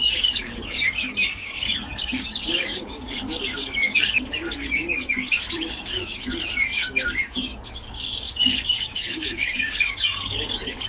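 Cage birds chirping busily, with many short high calls overlapping one another.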